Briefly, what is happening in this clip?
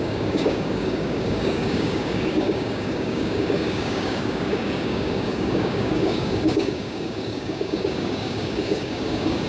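Streetcar running along its rails, a steady rumble of wheels on track mixed with road noise.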